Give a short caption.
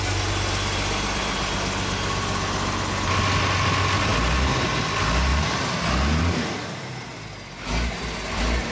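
Tata LPT 2515 truck's diesel engine idling steadily.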